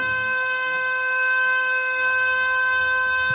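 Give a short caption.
MS-290 pole-mounted warning siren sounding one steady, unwavering tone for its weekly test.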